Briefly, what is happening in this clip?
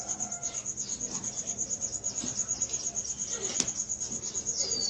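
Insects chirping.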